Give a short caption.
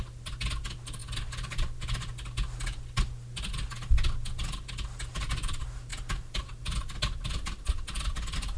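Continuous typing on a computer keyboard.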